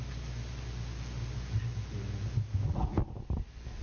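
Steady low hum with an even hiss, as from a room's microphone and amplification system, with a few faint, indistinct voice sounds in the second half.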